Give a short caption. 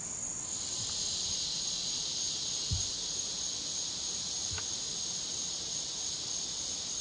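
Steady chorus of insects shrilling in several high, unbroken bands.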